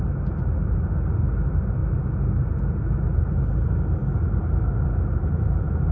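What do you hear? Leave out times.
Steady low rumble of a car heard from inside the cabin, even and unchanging throughout.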